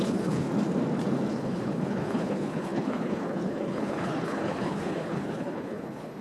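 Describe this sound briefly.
Yokohama Minatomirai Railway Y500 series electric train running past on the rails: a steady rumble of wheels and track.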